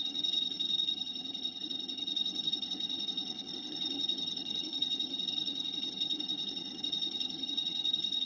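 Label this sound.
tool grinder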